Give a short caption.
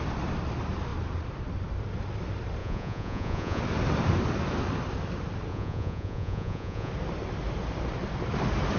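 Rough sea surf: a steady rush of breaking waves.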